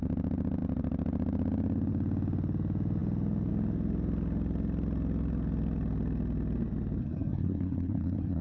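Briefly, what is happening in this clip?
Triumph Scrambler 1200 XC's 1200 cc parallel-twin engine under way in city riding, its pitch climbing and dropping again and again as the bike accelerates through the gears and rolls off the throttle.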